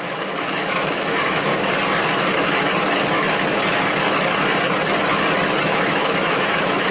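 A steady rushing noise with no clear pitch fades in over the first couple of seconds, then holds level.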